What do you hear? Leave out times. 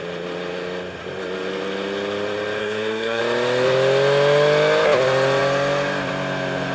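Yamaha Tracer 900's 847 cc inline three-cylinder engine heard on board while riding.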